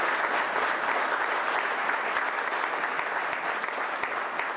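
Audience applauding with sustained, dense clapping at the end of a speech.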